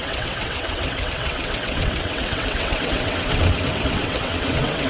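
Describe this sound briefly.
Carbureted Ford engine of a Mercury Monarch running on its own just after reviving from about 20 years of sitting, held at a fast idle by hand at the carburetor throttle linkage. It has a busy ticking from a lot of valve train noise, and it gets slightly louder as it goes.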